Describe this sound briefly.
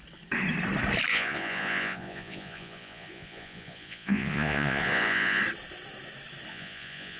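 Scuba diver's regulator breathing underwater.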